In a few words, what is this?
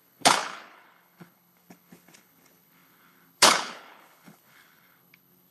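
gunshot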